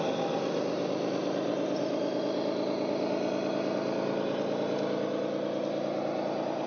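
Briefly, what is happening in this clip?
Simulated diesel truck engine sound from a radio-controlled Scania model truck's sound module, running steadily.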